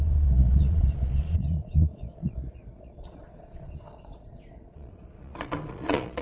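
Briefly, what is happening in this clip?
Kitchen handling at a pressure cooker.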